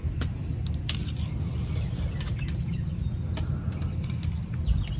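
A few faint, sharp clicks and knocks of something being handled, over a steady low outdoor rumble.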